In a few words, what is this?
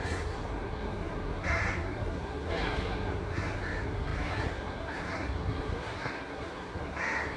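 crow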